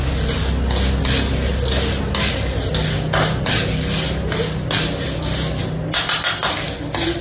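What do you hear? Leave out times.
A metal ladle scrapes and clatters in a steel wok as small beach clams (hoi siap) are stir-fried, their shells rattling in the pan. The clatters are irregular.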